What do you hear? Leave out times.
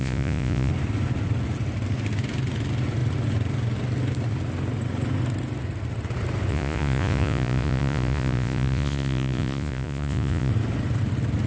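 ATV (quad bike) engine running steadily under way, with the rush of wind and road noise from riding.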